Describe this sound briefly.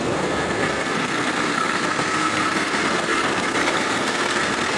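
BSA 441 single-cylinder four-stroke motorcycle engine running at road speed, heard from the handlebars with wind rushing over the microphone.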